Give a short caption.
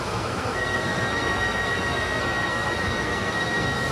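Glasgow Subway train running through the tunnel, heard from inside the carriage: a steady rumble of wheels on rail.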